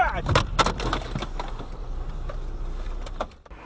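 Irregular clicks and rattles over a low rumble, thinning out and stopping abruptly about three and a half seconds in. After a brief dip comes the steady road noise of a car driving.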